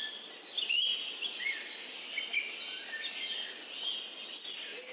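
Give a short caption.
A chorus of several wild birds singing and calling: quick high trills and short chirps overlapping over a faint steady hiss.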